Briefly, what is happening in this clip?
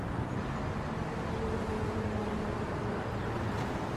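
Downtown city street ambience: continuous road traffic, with vehicle engines and tyres making a dense, steady hum.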